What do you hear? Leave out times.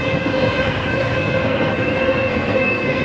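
Double-stack intermodal container train rolling past at speed: a steady rumble of well cars and wheels on rail.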